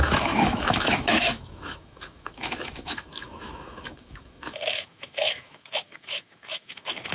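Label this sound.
chewing chips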